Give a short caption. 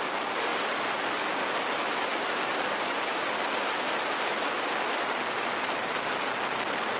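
Longboard wheels rolling at high speed down smooth asphalt: a steady, unbroken rushing noise.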